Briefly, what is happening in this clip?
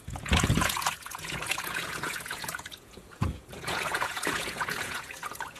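Food being washed by hand in water, splashing and sloshing in stretches.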